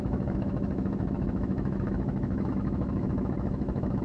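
An engine running steadily: a low, even hum with a fast throb that does not change.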